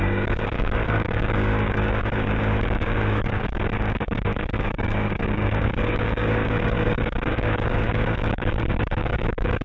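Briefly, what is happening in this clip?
Yamaha Zuma 125 scooter's single-cylinder engine running steadily while riding at freeway speed.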